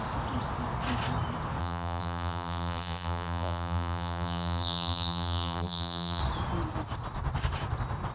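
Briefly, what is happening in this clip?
Small songbirds calling and singing: scattered high chirps and short trills.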